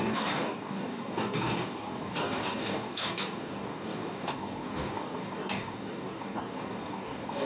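Stainless steel lids of steam-table food pans clanking as they are handled. There are several sharp metal clinks in the first six seconds, over a steady background noise.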